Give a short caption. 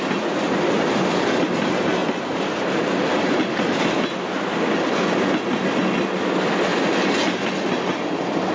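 A passing Union Pacific freight train: the locomotive horn sounds a chord in three blasts.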